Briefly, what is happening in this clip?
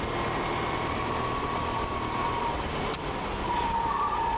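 Four-stroke 270 cc kart engine running hard through a lap.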